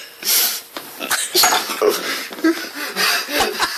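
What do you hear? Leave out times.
People laughing breathlessly and trying to stifle it.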